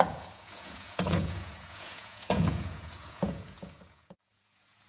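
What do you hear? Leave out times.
A spatula stirring and tossing boiled noodles in a wok, knocking and scraping against the pan.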